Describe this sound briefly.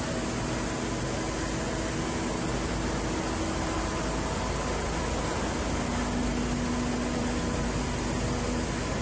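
Steady, loud hiss and hum of production machinery and air handling on a tobacco factory floor, an even rushing noise with a low rumble and faint steady machine tones underneath.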